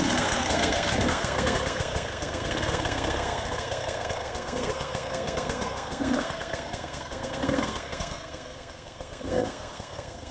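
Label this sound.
dirt bike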